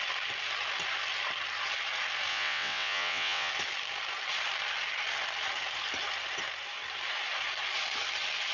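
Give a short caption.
Radish greens, potatoes and onion sizzling in hot oil in a metal kadai, stirred with a metal ladle that scrapes and clinks against the pan.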